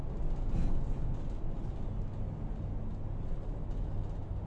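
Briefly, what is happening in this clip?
A Volvo B8RLE single-deck bus on the move, heard from inside the saloon: a steady engine drone with road rumble.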